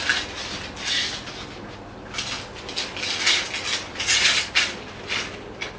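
Stunt kite's sail fabric and spars being handled during assembly: about ten short bursts of rustling and scraping.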